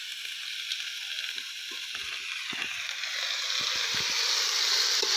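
Raw chicken pieces sizzling in hot oil in a metal pot, the sizzle growing louder toward the end. A few short clicks and scrapes come from the metal spatula against the pot.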